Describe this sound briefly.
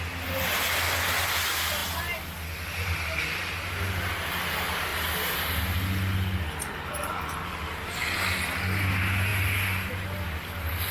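A steady low motor drone runs throughout.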